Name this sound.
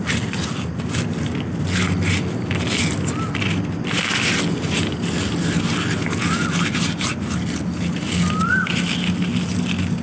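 paper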